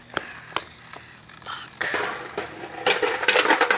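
Skateboard wheels rolling on rough concrete, a gritty rumble that builds from about two seconds in and is loudest near the end. Before it come two sharp clicks within the first second, about half a second apart.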